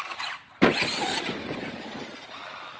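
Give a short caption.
Brushless RC monster truck driving on snow, its electric motor whining.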